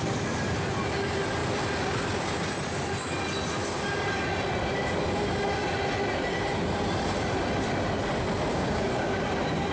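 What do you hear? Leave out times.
A CSX freight train's cars rolling past close by: steel wheels on the rails making a steady, loud rolling rumble, with a few steady ringing tones from the wheels running through it.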